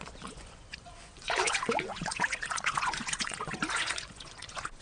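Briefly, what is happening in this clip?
Water sloshing and splashing in a metal basin as a large fish is handled and lifted out of it.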